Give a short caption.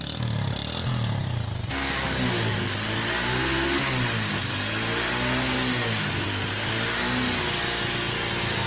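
Honda CD 70's small single-cylinder four-stroke engine running, heard at the exhaust, and revved repeatedly so that the pitch rises and falls with each blip of the throttle.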